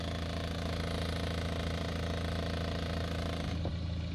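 BMW F10 520d's four-cylinder diesel idling, heard right at its twin exhaust tips: a steady, even low drone.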